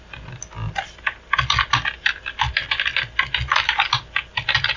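Typing on a computer keyboard: a few faint clicks, then a quick run of keystrokes from about one and a half seconds in as a name is typed.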